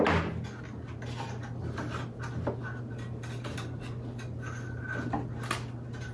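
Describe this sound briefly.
Clicks and knocks of hand tools and frame wire against a wooden Layens beehive frame and its wiring jig as the wire is tightened and fastened.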